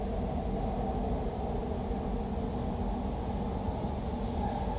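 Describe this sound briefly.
Doha Metro Red Line train running through a tunnel, heard from inside the front car: a steady rumble of wheels on rail with a steady whine over it.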